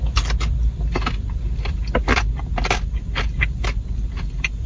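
Crunching and chewing of a hard, crispy, syrup-soaked sweet: irregular crisp clicks, with a low steady hum underneath.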